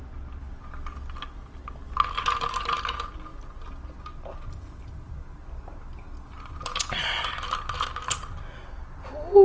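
Sipping a drink from a tumbler, with two spells of slurping a few seconds apart, then a short vocal 'ahh' that falls steeply in pitch near the end, the loudest sound here.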